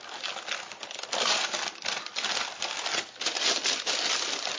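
Tissue paper and packaging crinkling and rustling in uneven bursts as hands rummage in a gift bag and lift items out.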